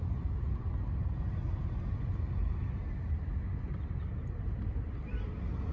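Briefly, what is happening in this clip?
Steady low rumble of a car's engine and tyres, heard from inside the cabin of the moving car.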